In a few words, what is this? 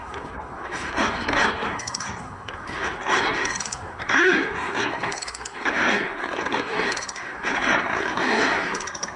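torque wrench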